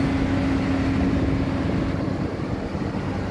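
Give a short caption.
Komatsu PC200 hydraulic excavator's diesel engine running steadily as the boom, arm and bucket are worked, with a higher tone that comes and goes.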